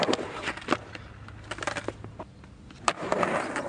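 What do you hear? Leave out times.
Skateboard wheels rolling over concrete in three stretches, with several sharp clacks of the deck and tail striking the ground between them.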